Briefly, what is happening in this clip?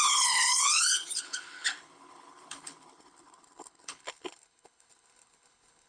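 Serdi 100 seat-and-guide machine's spindle machining an exhaust valve guide bore in a cast iron Plymouth 318 poly-dome cylinder head: a steady cutting noise with a high-pitched squeal that eases off briefly a few times.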